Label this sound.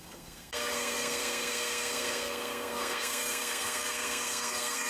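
gas torch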